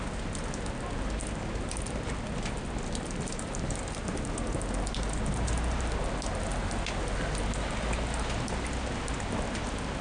Street Scene - After The Rain - Pedestrian & Raindrops
Recorded with a - Zoom 4n pro - (during and) after the rain in the middle of the city.
ambience, field-recording, noise, city, sound, ambient, traffic, street, people, soundscape